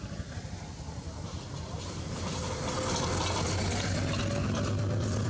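A motor engine running with a steady hum, growing louder about one and a half seconds in and then holding.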